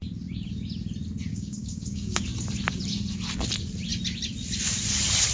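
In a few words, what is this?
water splashing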